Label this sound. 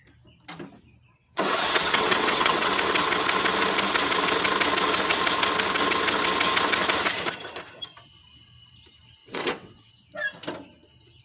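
starter motor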